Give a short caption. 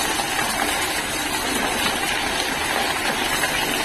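Soy-and-vinegar pork braise simmering in a stainless steel frying pan: a faint, steady bubbling hiss.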